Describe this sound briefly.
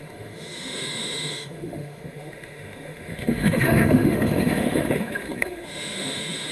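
Scuba diver breathing through a regulator underwater.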